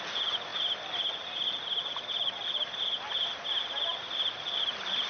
西貢廈門灣 - 灣畔蟲鳴
初秋，晴天。
熱鬧泳灘背後，一片臨海草地傳來蟋蟀鳴響。